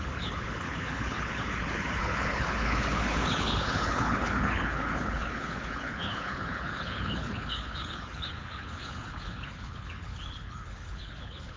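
Small birds chirping now and then over a broad rushing outdoor noise that swells to its loudest about four seconds in and then slowly fades.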